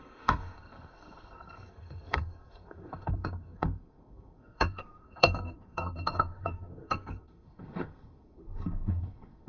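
A saucepan being scraped and knocked with a utensil as food is served out of it onto a plate: a run of irregular clinks and knocks, several a second at the busiest, some with a short metallic ring.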